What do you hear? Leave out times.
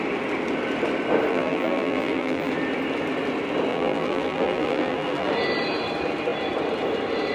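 O scale Lionel model train, a double-stack container train, rolling on three-rail track with a steady rumble of wheels on the rails.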